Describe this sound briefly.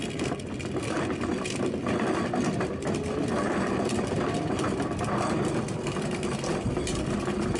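Hard plastic wheels of a child's foot-powered ride-on toy car rolling and rattling over concrete, with scattered clicks and knocks.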